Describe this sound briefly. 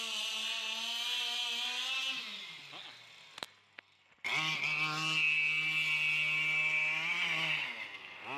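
Small petrol engine of a remote-control car buzzing at high revs, its pitch rising and falling as the throttle is worked.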